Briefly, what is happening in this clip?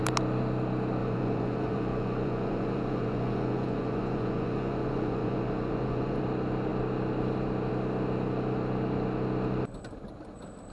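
Lorry's diesel engine running steadily at road speed, heard from inside the cab as a steady drone.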